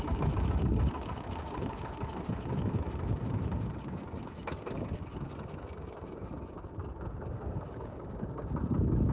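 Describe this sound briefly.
A fishing boat's engine running steadily while the boat is under way.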